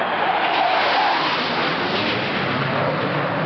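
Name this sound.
jet aircraft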